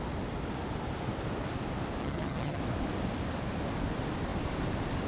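River rapids: water rushing and tumbling over boulders, a steady hiss that holds an even level throughout.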